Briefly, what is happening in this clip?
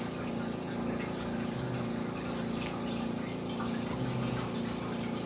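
A steady low hum with a slight pulse under an even hiss, with no distinct event standing out.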